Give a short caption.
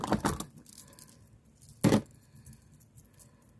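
Beaded jewelry being handled close up: beads rustling and clicking together.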